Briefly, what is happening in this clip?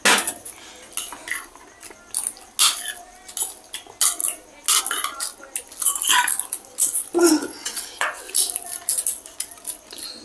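Steel spoon and fork scraping and clinking against plastic bowls as noodles are scooped and eaten, in irregular quick clicks and scrapes.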